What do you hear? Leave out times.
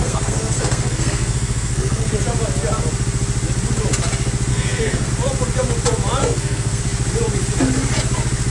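Trial motorcycle engine idling steadily.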